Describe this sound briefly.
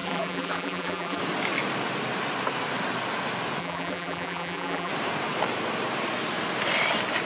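Steady, high-pitched insect chorus, with a few faint ticks and rustles over it.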